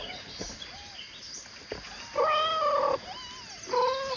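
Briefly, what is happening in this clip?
Cats meowing.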